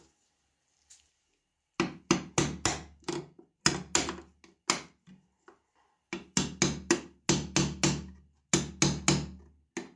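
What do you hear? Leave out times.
Hammer blows on a steel punch set into a telephone's steel base plate, which rests on a steel disc.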